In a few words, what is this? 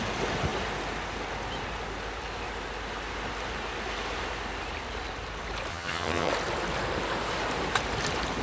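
waves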